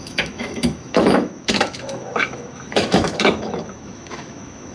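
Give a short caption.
Hand work at the edge of a fiberglass sailboat's deck: scattered clicks and knocks.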